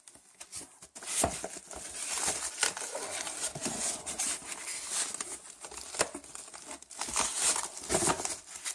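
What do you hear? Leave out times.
Packaging being handled: plastic wrap crinkling and cardboard and styrofoam rustling and scraping, with many small crackles and knocks, as a boxed turntable is pulled from its shipping carton.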